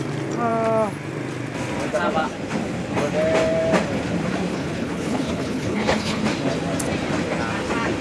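Steady rumble of a moving passenger train, heard from inside the carriage, with faint clicks from the wheels on the rails.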